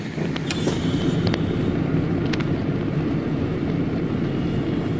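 A car driving along a road: a steady low rumble of engine and tyre noise that comes in about half a second in, with a few faint clicks.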